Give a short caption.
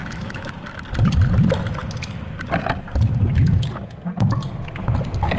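Underwater noise picked up by a GoPro in its housing on a fishing line.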